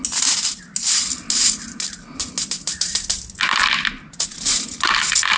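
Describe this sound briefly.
Small steel ball bearings from a bicycle freewheel rattling and clicking in a stainless steel mesh sieve as a metal pick pushes them about.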